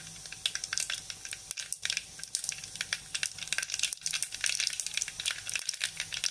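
Mustard seeds popping and crackling in hot oil in a clay pot, a fast, irregular crackle with sizzling over a steady low hum. The seeds are spluttering, the sign that the oil is hot enough for the tempering.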